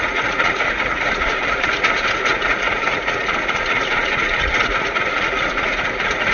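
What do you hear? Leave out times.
Vintage tractor engine running steadily while driving along under way.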